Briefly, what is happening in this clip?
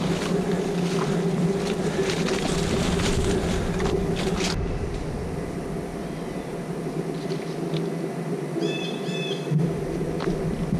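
Footsteps of a hiker climbing a woodland trail, heard as scattered crunches and knocks.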